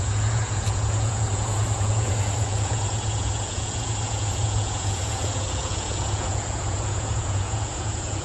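Steady outdoor chorus of insects, crickets or similar, chirring continuously in the garden, over a low steady hum.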